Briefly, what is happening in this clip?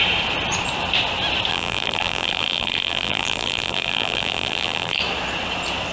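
Wild birds calling: scattered short chirps.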